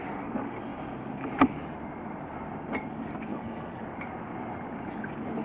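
Push cable of a sewer inspection camera being fed down a pipe: a steady rustling noise with a sharp click a little under one and a half seconds in and a softer one about a second later.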